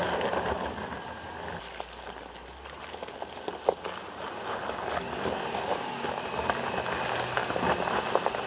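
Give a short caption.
Range Rover Supercharged's tyres squelching and crackling through mud and flattened dry grass at a slow crawl, a dense patter of small clicks and pops, with the engine running low and steady underneath.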